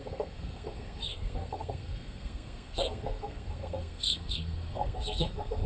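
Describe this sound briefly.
Sparrows pecking at a piece of baguette clamped in a tent guy line, the pecks carried up the line and tent pole and heard unnaturally loud: quick runs of tapping, with short high chirps between them.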